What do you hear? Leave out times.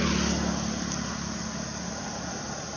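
Roadside ambience with motor vehicles passing.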